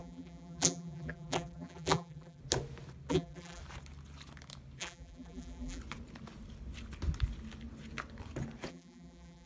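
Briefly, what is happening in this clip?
Thick, sticky inflated clay slime being squished, folded and stretched by hand, giving scattered wet clicks and pops.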